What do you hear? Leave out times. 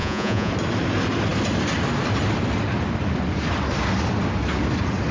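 Intermodal well cars of a freight train rolling past, steel wheels clicking over the rail joints in a steady clatter.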